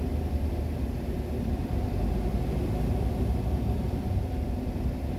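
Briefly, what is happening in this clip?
Rotax 912 flat-four engine and propeller of a PS-28 Cruiser light aircraft in flight, a steady drone heard from inside the cabin.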